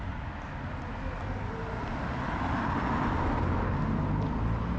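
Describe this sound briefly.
A Nissan Leaf electric car driving past.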